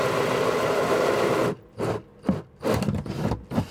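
Cordless drill/driver driving a screw into plywood: a steady run that stops about two seconds in, then a few short bursts as the screw is snugged down.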